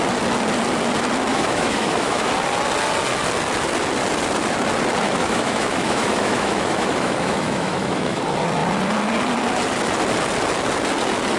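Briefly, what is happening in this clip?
Wind rushing over a motorcycle-mounted camera on a Yamaha inline-four sport bike.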